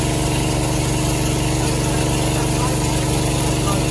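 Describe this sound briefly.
Small Robin petrol engine driving a water pump, running steadily at one even speed.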